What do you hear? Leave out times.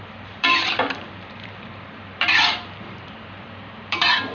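Metal spatula stirring chicken offal in watery broth in a large metal pan.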